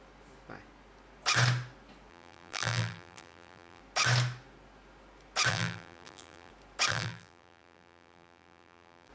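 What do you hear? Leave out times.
Magpul PTS PDR-C airsoft electric gun (AEG) firing BBs through a chronograph for a velocity test.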